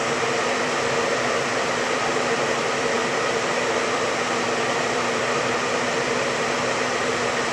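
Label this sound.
hot-air blower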